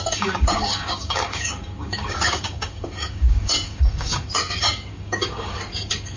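Metal cutlery clinking and scraping on plates and an aluminium foil takeaway tray as food is spooned out and eaten, with a few sharper clinks about three and a half seconds in.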